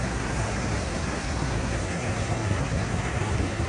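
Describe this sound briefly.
Keila waterfall, a wide river waterfall, pouring over a rock ledge with a steady rushing sound.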